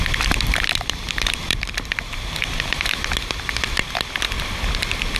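Rain falling, with many sharp, irregular taps of drops landing close to the microphone over a low wind rumble.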